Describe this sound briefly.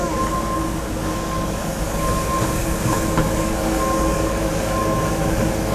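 Diesel engines of road-resurfacing machines (asphalt paver, skid-steer loader and road roller) running steadily.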